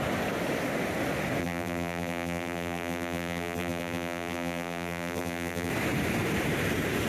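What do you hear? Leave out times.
Ocean surf on a beach.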